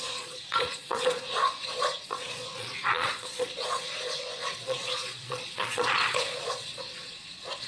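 Minced garlic frying in hot oil in a nonstick pot, with a wooden spatula scraping and tapping irregularly against the pan as it is stirred. A faint steady hum sits underneath.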